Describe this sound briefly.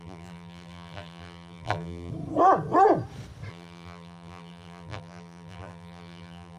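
A dog barking in short bursts.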